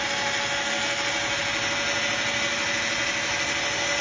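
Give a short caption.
Bandsaw ripping a timber board lengthwise, the blade running steadily through the wood with a constant whine over the cutting noise.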